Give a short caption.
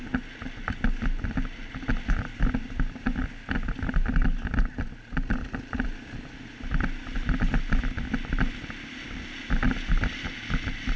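Small off-road vehicle engine running under throttle, heard from a helmet-mounted camera over wind, with frequent knocks and rattles from the rough, rocky ground.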